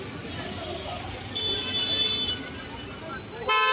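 Car horns honking twice: a steady toot about one and a half seconds in lasting about a second, then a louder short blast near the end. Voices and street noise murmur underneath.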